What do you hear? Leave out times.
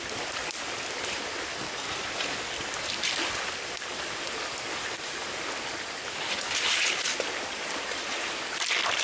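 Steady rush of running water.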